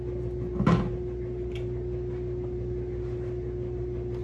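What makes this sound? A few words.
kitchenware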